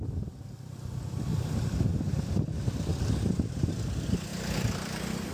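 Wind buffeting the microphone while riding along a road, a fluctuating low rumble mixed with the noise of traffic and a vehicle engine.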